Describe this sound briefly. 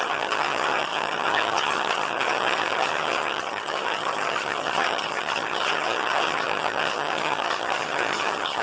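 A courtroom crowd and the bench of judges applauding.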